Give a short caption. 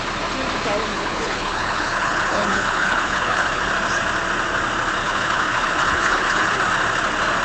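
Diesel engine of a Scania crane truck running steadily while it lowers a load.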